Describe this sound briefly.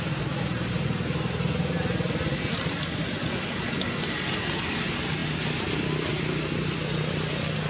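Outdoor background noise.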